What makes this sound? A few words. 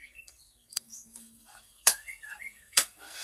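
wood lathe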